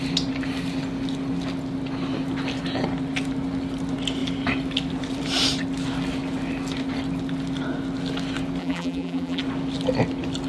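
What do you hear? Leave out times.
Close-up eating sounds: two people chewing and biting into sauced corn on the cob and seafood, with many small wet mouth clicks and smacks scattered through, over a steady low hum.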